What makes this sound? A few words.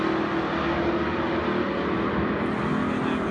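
drag race engines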